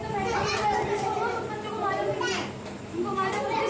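Several young children chattering and calling out over one another, with no clear words.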